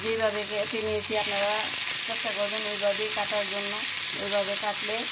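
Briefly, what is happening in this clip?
Onion and garlic frying in hot oil in a pan.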